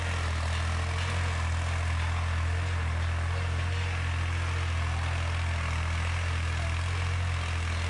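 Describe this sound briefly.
Farm tractor's diesel engine running steadily with a constant low hum as it pulls a plow through weedy ground.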